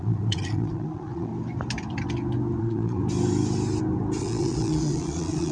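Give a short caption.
Aerosol can of black spray paint hissing in a string of short bursts.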